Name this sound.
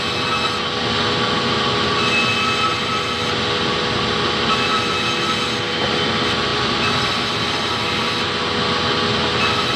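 band saw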